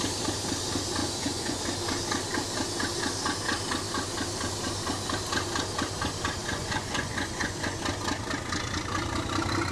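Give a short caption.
Class 37 diesel locomotive 37906's Ruston RK270T engine working hard as it pulls away, heard from a coach of its train, with a regular beating rhythm.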